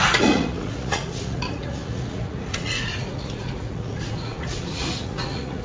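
Metal spoons and chopsticks clinking now and then against bowls and stone pots during a meal, a few scattered light clicks over a steady low hum.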